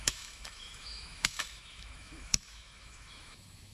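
Machete blade chopping at a green ama cane being trimmed into a fishing pole: three sharp chops about a second apart, the second followed closely by a lighter one.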